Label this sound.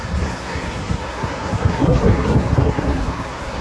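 wind noise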